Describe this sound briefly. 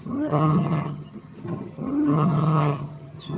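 Lion roaring.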